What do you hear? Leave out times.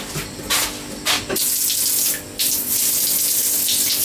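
Sharp clicks and knocks as pipe fittings are worked under a ceramic wash basin.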